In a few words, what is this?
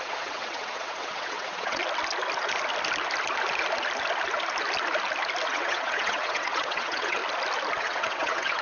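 creek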